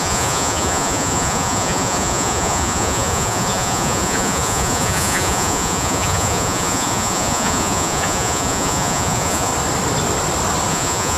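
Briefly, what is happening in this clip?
Insects, crickets or similar, shrilling in one steady high-pitched tone, with a couple of faint clicks.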